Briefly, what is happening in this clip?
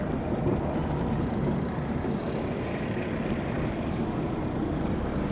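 Steady engine and road noise of a car driving, heard from inside the cabin.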